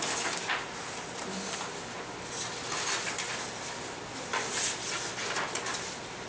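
Sheets of paper rustling and being set down, with a few light knocks on desktops, as classroom materials are handed out.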